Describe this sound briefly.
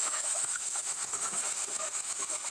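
Steel spoon and ladle scraping and stirring against a stainless steel pan, mixing curd into the spiced masala.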